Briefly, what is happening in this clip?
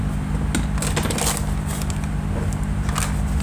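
Light clicks and small metallic taps from tweezers and parts being handled and set down on a workbench.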